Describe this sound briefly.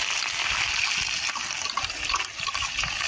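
Pork leg pieces sizzling in oil in a steel wok over a wood fire: a steady frying hiss with many scattered pops and crackles.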